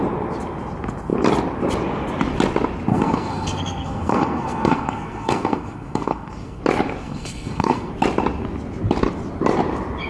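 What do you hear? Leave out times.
Tennis rally.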